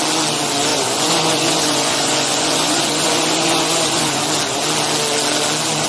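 DJI Inspire 2 quadcopter hovering, its motors and propellers giving a loud, steady buzzing hum over a broad hiss, the pitch wavering slightly now and then.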